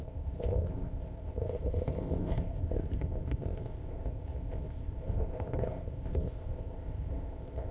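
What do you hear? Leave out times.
Wind buffeting the microphone and water slapping against a kayak hull, with scattered small knocks and clicks.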